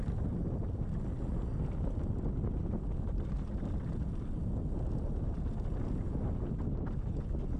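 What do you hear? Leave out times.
Mountain bike riding fast down a dirt trail: wind buffeting the camera microphone over the tyres rolling on dirt, with steady small rattles and knocks from the bike over bumps.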